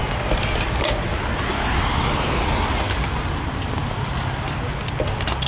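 Steady wind and road noise of a bicycle being ridden, with one sharp click about a second in.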